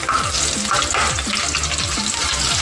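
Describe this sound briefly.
Tempering in coconut oil: curry leaves, dried red chillies, mustard seeds and urad dal sizzling in a hot kadai as a spoon stirs them, with clicks and scrapes of the spoon on the pan.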